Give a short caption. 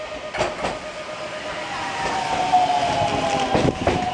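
JR West 521 series electric train pulling in and braking.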